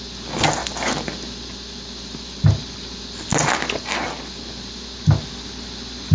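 Siamese cat rolling and pawing on a wooden tabletop: two spells of scuffling, rustling noise and three short dull thumps.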